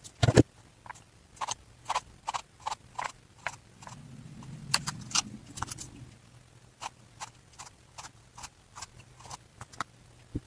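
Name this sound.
ticking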